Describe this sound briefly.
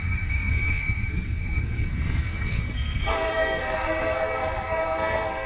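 Double-stack container freight train rolling past with a steady rumble of wheels on rail.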